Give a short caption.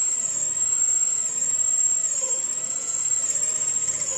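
Hand-held electric drill running a twist bit through a square steel tube, its motor whine rising and falling in pitch as the bit bites into the metal.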